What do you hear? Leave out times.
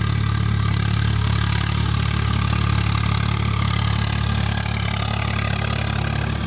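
Swaraj 744 FE tractor's three-cylinder diesel engine running steadily while driving a rotavator that churns through the soil.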